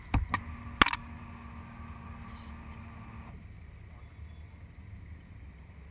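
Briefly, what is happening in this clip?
Motorcycle engines idling, heard muffled through a bike-mounted camera.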